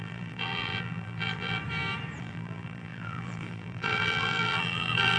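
Pakistan Railways ZCU-20 diesel locomotive's air horn sounding a rhythmic sequence of blasts: one cut off just after the start, another short blast, a quick run of short toots about one and a half seconds in, then after a gap a longer blast from about three and a half seconds in, broken by short toots near the end.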